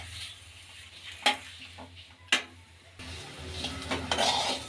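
Metal spatula stirring potato slices frying in oil in an aluminium pan. Three sharp clinks of the spatula against the pan come in the first three seconds. After that comes scraping and frying sizzle, which swells twice.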